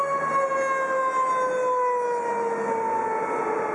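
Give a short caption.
Fire engine's mechanical siren, its tone sliding slowly down as it winds down.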